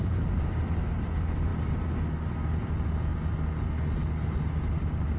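BMW R1250RT's boxer twin engine running at a steady cruise, a low even drone with a rush of wind and road noise over it.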